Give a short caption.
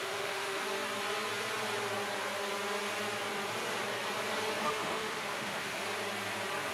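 Hexacopter drone flying, its six propellers and motors giving a steady multi-tone buzz that shifts slightly in pitch as it manoeuvres.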